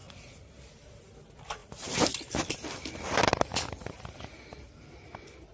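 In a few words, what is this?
handling noise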